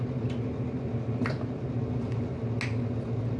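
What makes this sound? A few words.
crab shell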